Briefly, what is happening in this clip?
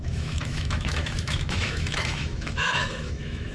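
Trials bicycle being balanced and hopped on concrete: scattered clicks, taps and tyre scuffs from the bike.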